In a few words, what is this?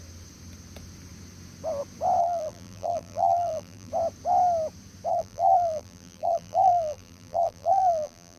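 dove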